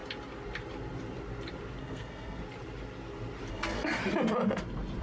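Steady low rumble inside a moving aerial gondola cabin, with a few faint clicks. About four seconds in, a person lets out a short vocal sound that falls in pitch, and the rumble grows a little louder near the end.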